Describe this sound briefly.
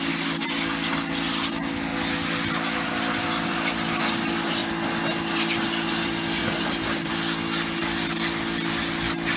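Titan electric pressure washer running steadily under load, a constant motor-and-pump hum with the hiss of its water jet spraying against a plastic sun lounger.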